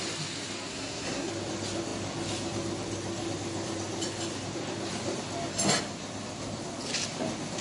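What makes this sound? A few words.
hum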